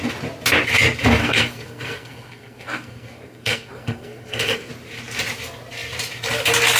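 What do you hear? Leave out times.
Kitchen handling sounds.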